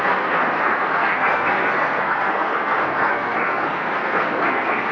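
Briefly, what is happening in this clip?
A large audience applauding: many hands clapping together, starting suddenly and going on steadily without a break.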